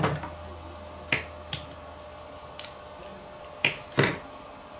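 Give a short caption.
Plastic K'nex rods, connectors and gear pieces clicking and snapping together as they are fitted by hand.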